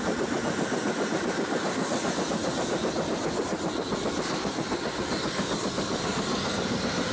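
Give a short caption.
Small helicopter running on the ground with rotors turning: a steady engine hiss and whine.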